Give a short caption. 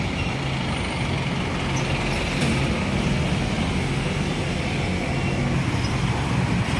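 Busy city-street traffic: motorcycle and jeepney engines running past close by over steady road noise.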